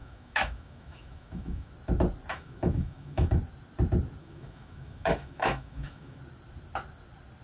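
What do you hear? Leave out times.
Scattered clicks and light knocks of stamping supplies being handled while inking and stamping a clear stamp, about a dozen of them.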